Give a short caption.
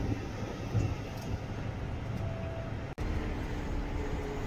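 In-cab sound of a John Deere 9620R tractor pulling a grain cart across a field at about 10 mph, its engine running steadily near 1550 rpm.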